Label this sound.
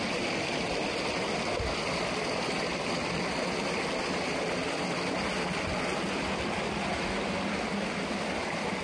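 creek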